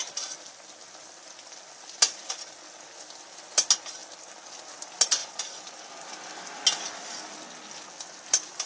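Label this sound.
spoon and pot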